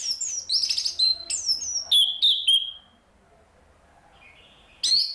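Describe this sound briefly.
Orange-headed thrush singing in bursts.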